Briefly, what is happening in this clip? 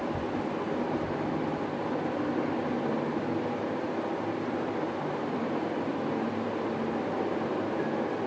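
A steady mechanical drone with a faint low hum running under it, unchanging throughout, with no speech.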